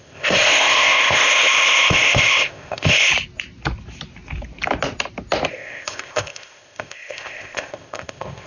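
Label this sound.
electric screwdriver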